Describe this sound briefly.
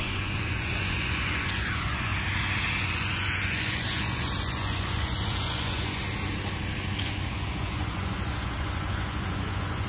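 Steady electrical hum of 70 kV substation equipment, strongest around 100 Hz with a ladder of evenly spaced overtones, over a faint hiss.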